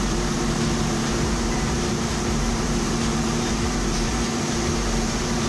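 CNC door machining center running a panel-shaping cycle on an oak panel with a panel cutter and hogger: a steady loud machine hum with a low drone, holding even throughout.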